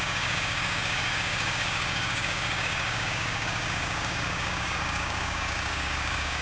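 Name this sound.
motorcycle engine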